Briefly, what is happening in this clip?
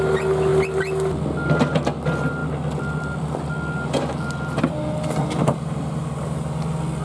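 JCB 8040 ZTS mini excavator's diesel engine running under load.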